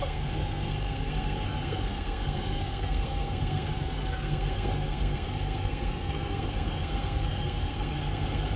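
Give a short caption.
Aquarium water pump running steadily: a constant low hum with a steady tone and a faint sound of moving water.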